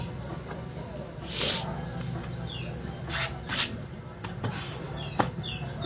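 Short, high, falling chirps repeating from birds, over a steady low hum. About halfway through come a few sharp clicks and taps as the phone and its parts are handled and set down on the table.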